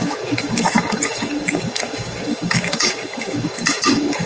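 A cat chewing and eating enoki mushrooms out of a ceramic bowl: a quick, irregular run of small wet mouth sounds. Three sharp clicks stand out, one about three seconds in and two close together about four seconds in.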